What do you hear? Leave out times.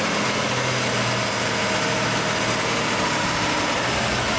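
Cummins ISX 14.9-litre inline-six turbo diesel of a Mack CL733 semi tractor running as the truck drives, its engine note rising and dropping in pitch.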